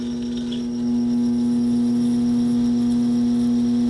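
Taig lathe running with a steady hum while a 7/16-inch twist drill fed from the tailstock cuts into aluminium; the sound grows louder about a second in and then holds steady.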